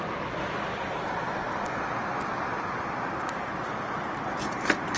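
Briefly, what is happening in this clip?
Small Dayton electric blower running steadily, forcing air through the coal forge's fire pot to get the coal fire going.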